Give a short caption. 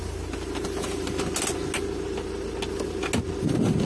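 Diesel car engine idling steadily as it warms up, heard from inside the cabin.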